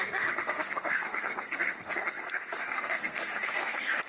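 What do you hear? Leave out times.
A flock of mallards quacking and chattering.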